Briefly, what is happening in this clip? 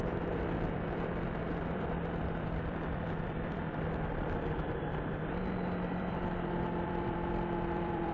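Honda VFR750's V4 engine running at steady road speed under heavy wind rush, heard from a tank-mounted camera.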